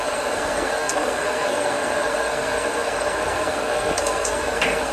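Steady fan-like hiss, with a few faint ticks about four seconds in.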